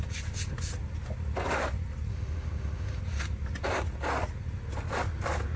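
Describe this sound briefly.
Stiff-bristled broom scraping wet grit and debris across concrete paving slabs in intermittent strokes.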